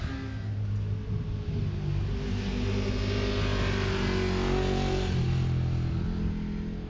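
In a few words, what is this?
motorcycle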